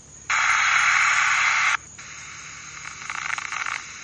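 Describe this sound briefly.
Night insects trilling steadily.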